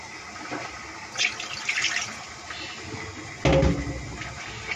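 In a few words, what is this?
pouring water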